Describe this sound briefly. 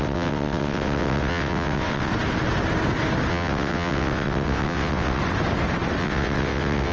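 Kawasaki Ninja ZX-10R's inline-four engine pulling steadily at highway speed, its pitch rising slowly as the bike gains speed, under heavy wind noise on the microphone.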